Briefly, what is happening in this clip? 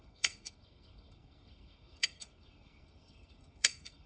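Pruning shears snipping through rose hip stems.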